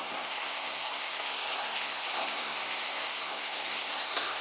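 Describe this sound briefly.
Hot ghee with garlic, ginger and green chilli paste and whole spices sizzling in a kadhai just after a spoonful of hot water is added to stop it sticking and burning.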